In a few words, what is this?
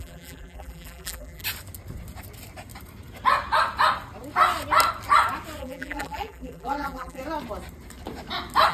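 puppy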